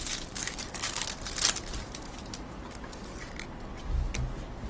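Trading cards and card-pack wrappers being handled: crisp crinkling and rustling, busiest in the first two seconds with one sharp crackle, then quieter.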